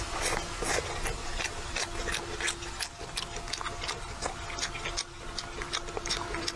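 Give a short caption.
Close-up chewing of a rolled pancake wrap with a shredded vegetable and chili pepper filling.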